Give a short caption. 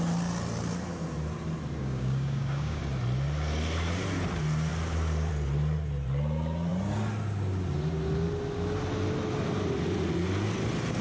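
Four-wheel-drive vehicle's engine revving up and down repeatedly, its pitch climbing and dropping again and again.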